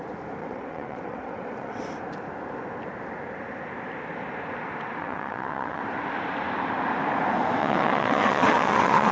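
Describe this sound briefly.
Airplane passing overhead on its landing approach.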